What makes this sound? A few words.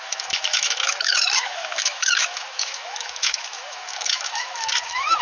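metal tools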